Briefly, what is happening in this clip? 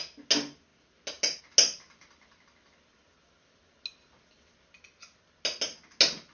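Metal utensil clinking, tapping and scraping against stainless steel pots while tomato paste is scraped into a stew: scattered light clinks with a handful of louder clanks.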